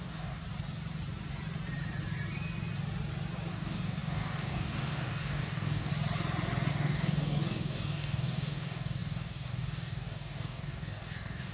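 Distant motor vehicle: a low steady hum that swells to its loudest about halfway through and then fades. A few faint short high chirps come near the start and again near the end.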